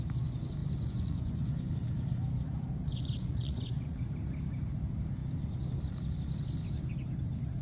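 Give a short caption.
Outdoor ambience: a steady low rumble under a constant high insect drone.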